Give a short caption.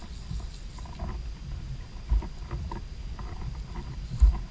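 Knocks, taps and small clicks from a kayak and a fly rod and reel being worked while a fish is on, over a steady low wind and water rumble.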